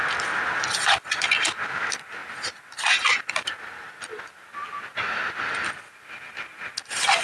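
Gypsy fortune-telling cards being dealt onto a woven placemat: a few soft clicks of cards landing, about a second in and again about three seconds in, with faint sliding and rustling between.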